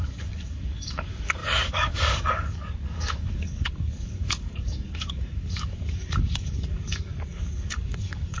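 A person chewing and smacking their lips while eating grilled fish by hand, with many small wet mouth clicks. A louder crackling noise comes about one and a half seconds in, over a steady low rumble.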